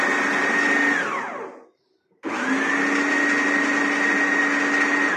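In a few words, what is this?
food processor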